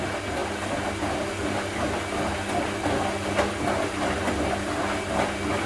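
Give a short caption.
Front-loading washing machine running: a steady motor hum under a dense rattling rumble from the drum.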